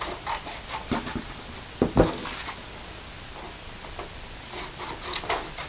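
Scissors cutting a sheet of paper: a run of short, crisp snips in two spells, with one louder thump about two seconds in.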